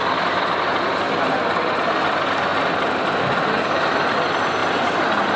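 Steady, even din of a model railway exhibition hall.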